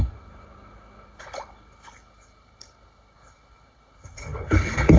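Handling noises: a single low thump just after the start, then a cluster of knocks and rustling near the end, the loudest a heavy knock.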